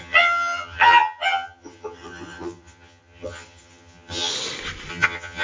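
A dog giving three short, high-pitched barks in quick succession in the first second and a half, followed by quieter clicks and a burst of rustling noise near the end.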